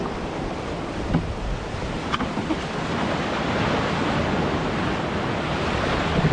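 Ocean surf breaking and rushing, with wind buffeting the microphone; it grows louder in the second half.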